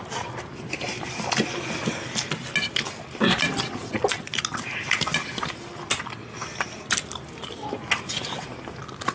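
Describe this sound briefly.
Close-up eating sounds of two people eating rice and chicken curry by hand: chewing, with many short sharp clicks scattered throughout.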